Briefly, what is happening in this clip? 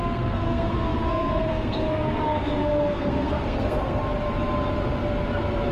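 Electric suburban train heard from inside a carriage as it brakes into a station: a steady rumble of wheels on the track, under a whine from the motors that falls slowly in pitch as the train slows.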